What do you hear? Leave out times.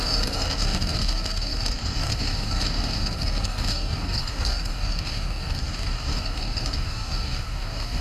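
Motorcycle engine running as the bike rides between lanes of slow freeway traffic, its pitch rising and falling a little with the throttle, under a steady rumble of wind on the microphone.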